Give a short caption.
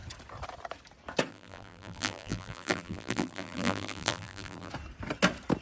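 Thin sheets of ice cracking and knocking against a galvanized metal water trough and clattering onto frozen ground as a wolf pulls them from the water with its teeth: a string of irregular sharp cracks and clacks.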